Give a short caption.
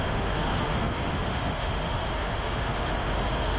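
Fishing trawler's inboard diesel engine running steadily, heard up close in the engine compartment as a loud, even drone with a low hum.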